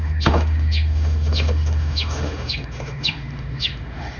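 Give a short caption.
Lumps of charcoal knocking into a metal charcoal stove a few times as they are tipped in and placed by hand.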